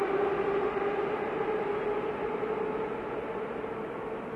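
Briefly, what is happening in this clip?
A metro train pulling out of the station.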